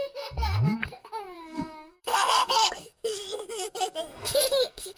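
A baby laughing and giggling in repeated short bursts, with a low rising tone about half a second in and a few falling tones around one and a half seconds in.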